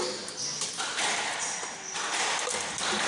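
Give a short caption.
Squash rally: the ball cracks off racquets and the court walls in a run of sharp hits, with shoes squeaking on the court floor between shots.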